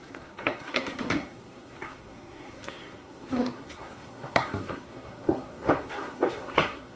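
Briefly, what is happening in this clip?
Handling noise from a small plastic handheld oscilloscope and its power cable: scattered light clicks and knocks at irregular intervals as the case and the cable's plug are picked up and fitted together.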